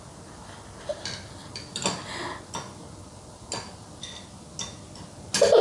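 Scattered light ticks and scratches from a kitten's paws and claws on a wire cage as it plays with a ribbon. Near the end comes a short, louder burst of a voice.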